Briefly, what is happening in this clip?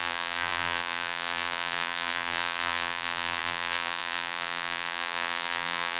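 LSWR T3 steam locomotive's safety valves blowing off: a loud, steady hiss of escaping steam, the sign that the boiler is at full working pressure.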